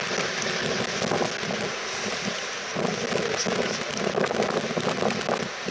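Passenger coaches of a departing train running away over the rails and points: a crackling hiss of wheel-on-rail noise with irregular sharp clicks, thickest a little past the middle.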